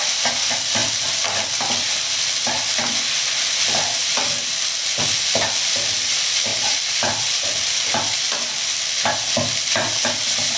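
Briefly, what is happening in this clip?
Rice stir-frying on high heat in a nonstick wok: a steady sizzle, with a wooden spatula scraping and knocking irregularly against the pan.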